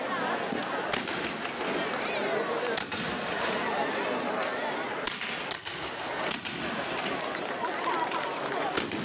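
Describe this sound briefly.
Shotguns fired at a burning rag-doll effigy.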